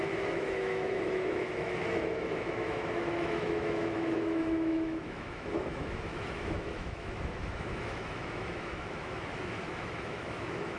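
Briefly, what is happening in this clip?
Kintetsu 1233 series electric train heard from inside the car.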